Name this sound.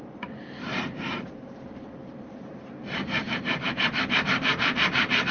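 file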